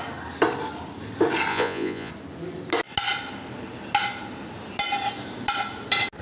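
Metal spoon stirring and scraping in a steel pan of melon curry, then from about halfway several sharp ringing clinks of the spoon against the pan, roughly one a second.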